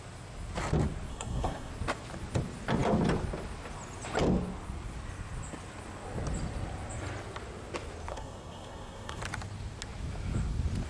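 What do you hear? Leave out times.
The rear cargo door of a 2010 Ford Transit Connect van is closed: a few lighter knocks.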